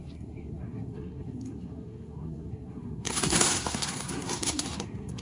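Plastic bag of rocket (arugula) leaves crinkling as a handful is taken out: one loud rustle about two and a half seconds in, then a few smaller rustles. A low steady hum runs underneath.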